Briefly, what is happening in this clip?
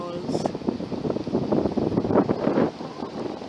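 Wind gusting across the microphone in irregular bursts, with faint indistinct voices underneath.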